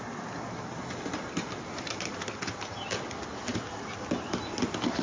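Ragdoll kittens playing on carpet: faint, irregular light taps and clicks of paws and claws scuffling and batting a small toy, starting about a second in and coming more often near the end.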